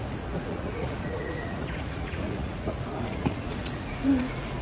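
Forest ambience with a steady, high-pitched insect drone, a couple of faint clicks, and a brief low falling call about four seconds in.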